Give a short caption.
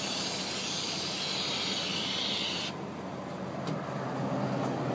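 Hand-held fire extinguisher discharging onto a burning boat-trailer wheel bearing.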